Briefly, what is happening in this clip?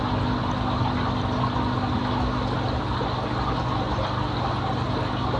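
Aquarium water circulating.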